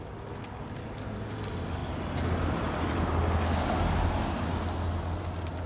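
Rain ambience with scattered small drop ticks under a low rumbling, hissing swell. The swell builds to a peak about three to four seconds in, then eases off.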